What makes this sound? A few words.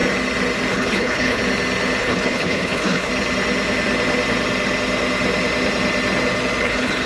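lathe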